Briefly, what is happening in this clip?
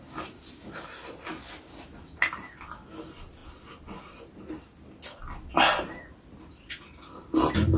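Mouth sounds of eating.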